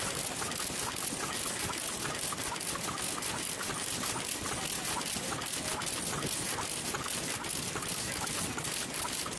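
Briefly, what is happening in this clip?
Noda single-cylinder kerosene stationary engine running, its valve gear and ignition clattering in a fast, even run of ticks.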